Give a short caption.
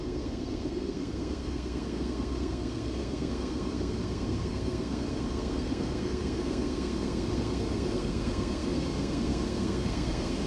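Diesel locomotive engines of a heavy coal train working upgrade under load, a steady droning hum that grows louder as the train approaches, still out of sight.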